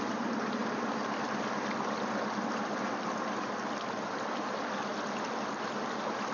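Shallow stream water rushing over rock, with the whine of a 1/10 scale RC crawler's brushed motor and gear train as it drives up through the water.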